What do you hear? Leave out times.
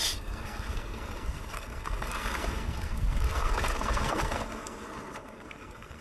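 Mountain bike descending a dry dirt trail at speed: a steady rumble of tyres over dirt and gravel with wind rushing over the microphone, and a few sharp rattles and clicks from the bike.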